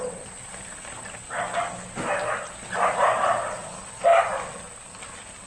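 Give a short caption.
Flat spatula stirring and scraping a thick vegetable curry in a metal kadai.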